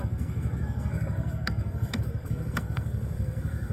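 Heavy fish-cutting knife chopping red snapper on a wooden block: four sharp chops in the second half, over a steady low engine rumble and faint voices.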